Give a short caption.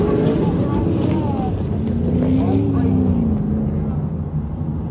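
A pack of race cars running laps on a dirt oval, their engines rising and falling in pitch as the field comes past.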